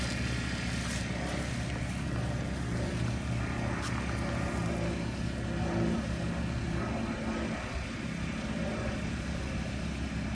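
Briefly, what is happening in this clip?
Steady low outdoor rumble with a faint, wavering engine-like hum under it.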